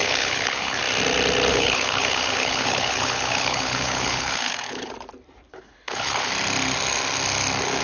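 Electric fillet knife running with a steady buzz as its blades saw through a northern pike behind the gill plate and along the backbone, cutting through the rib bones. The motor stops for about a second just past the middle, then starts again.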